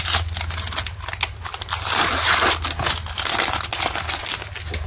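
Foil wrapper of a Pokémon TCG Sun & Moon booster pack crinkling in a run of quick, irregular crackles as the torn-open pack is handled and the cards are slid out of it.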